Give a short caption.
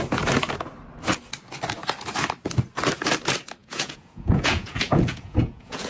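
A run of short clicks, taps and rustles from hands handling items in clear plastic organizers. Soft plastic-wrapped tissue packs crinkle and their wrapping tears.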